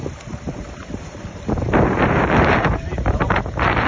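Gusts of wind buffeting the microphone over the rush of muddy floodwater, with the longest, loudest gust about two to three seconds in.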